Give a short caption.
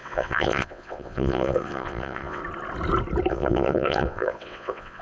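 Water gurgling and sloshing around a camera held just under the sea surface.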